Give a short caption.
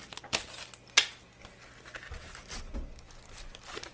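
Packaging crinkling and tearing as a wrapped packet is pulled open, with scattered light clicks and taps from small items being handled.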